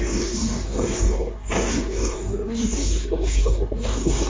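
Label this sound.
chalkboard eraser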